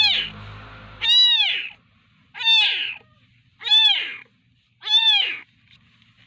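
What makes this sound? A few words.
kitten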